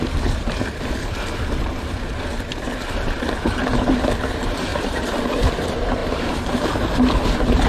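Mountain bike rolling over grass and dirt: a steady rushing of wind and tyre noise with light rattling from the bike, and a couple of sharper knocks near the end as it rides over bumps.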